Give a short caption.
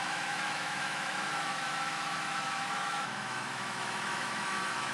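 Kubota compact diesel tractor pulling a subsoiler shank through soft, wet ground, its engine running steadily under load.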